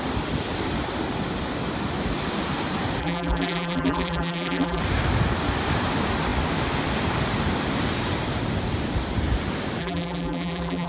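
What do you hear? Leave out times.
Steady rush of wind over the microphone on a moving beach land yacht, mixed with breaking surf.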